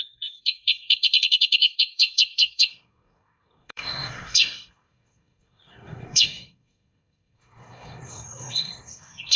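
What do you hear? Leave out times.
Cucak kuricang (black-headed bulbul) calling.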